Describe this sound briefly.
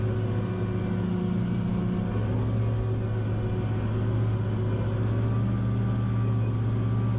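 Compact tractor engine running steadily, heard from inside the cab while the tractor is driven slowly.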